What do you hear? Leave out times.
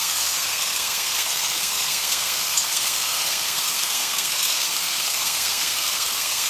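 Steady rain falling: an even hiss with a fine patter of drops.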